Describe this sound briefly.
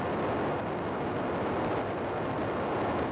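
Steady rushing noise of a Parrot Disco fixed-wing drone in fast cruising flight: airflow with the electric pusher motor running.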